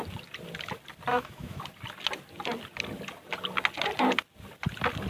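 A fishing handline being hauled in by hand and wound onto a spool aboard a small paddled boat: irregular light knocks, rustles and small splashes.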